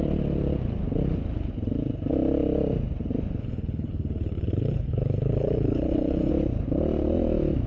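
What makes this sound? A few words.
vehicle engine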